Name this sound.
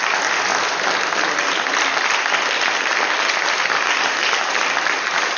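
applause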